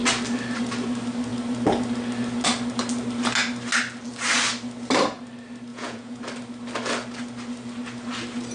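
A caulking gun being squeezed to lay glue on a spruce frame: a string of short clicks and knocks with a brief squishing hiss near the middle and a louder knock about four and a half seconds in, over a steady low hum.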